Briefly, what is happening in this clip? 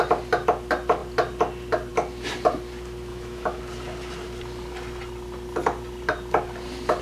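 Small Louis Heinrici hot air (Stirling) engine turned over by hand in an attempt to start it, its flywheels and linkage clicking.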